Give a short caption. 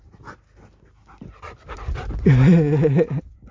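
Husky panting hard while pulling on its leash.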